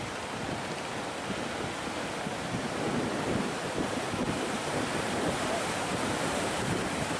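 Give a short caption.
Big ocean waves breaking and surf rushing, with wind buffeting the microphone: a steady, loud rushing noise.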